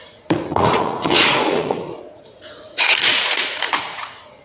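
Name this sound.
pouring stones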